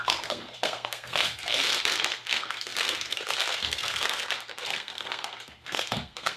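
Plastic wrapping crinkling and rustling as a filament spool is pulled out of its bag and the bag is crumpled, loudest about one and a half to three and a half seconds in, with a few light taps.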